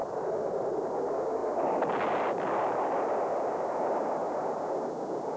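Steady roar of a jet aircraft in flight, with a short cluster of sharp cracks about one and a half seconds in.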